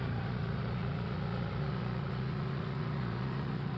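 Can-Am Maverick Sport XRC side-by-side's Rotax V-twin engine running steadily under way on a dirt trail, a loud, even drone with no change in pitch.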